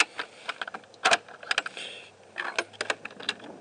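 A run of sharp clicks and knocks from hands and the camera working around a wooden chicken-coop nest box. A low steady hum comes in about two and a half seconds in.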